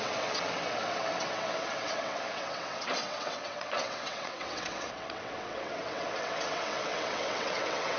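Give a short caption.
JCB 435S wheel loader's diesel engine running and revving up and down while it drives and works its buckrake.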